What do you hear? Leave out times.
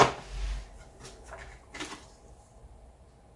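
Several short scraping and knocking sounds of craft supplies being handled on a work table.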